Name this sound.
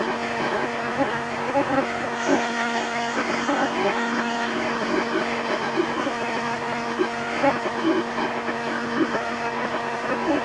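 diesel locomotive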